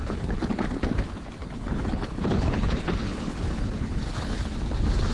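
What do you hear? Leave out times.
Wind buffeting the microphone over the continuous rumble and rattle of an Orbea Occam mountain bike rolling down a leaf-covered dirt singletrack.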